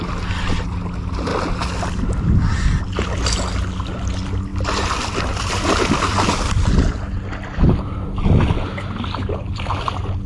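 Shallow water splashing and sloshing as a hooked striped bass thrashes at the surface close to the microphone, with several louder splashes in the second half. Wind buffets the microphone throughout.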